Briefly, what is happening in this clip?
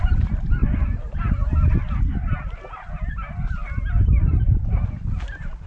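A pack of beagles baying in chorus, many voices overlapping in short yelps and bawls, the sound of hounds running a rabbit's scent trail. A low rumble runs underneath.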